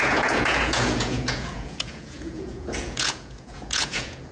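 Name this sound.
applause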